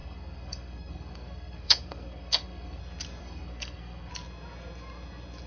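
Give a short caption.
Close-miked eating sounds: chewing garlic butter shrimp, heard as about eight short, sharp mouth clicks and smacks.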